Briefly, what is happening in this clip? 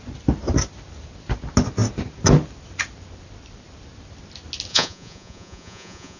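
Scissors snipping plastic drinking straws, with handling of the straws: a series of short, sharp clicks and snips in small clusters.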